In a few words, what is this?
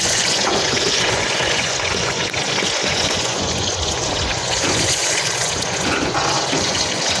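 frying food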